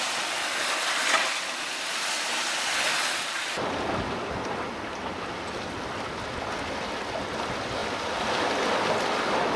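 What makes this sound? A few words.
ocean waves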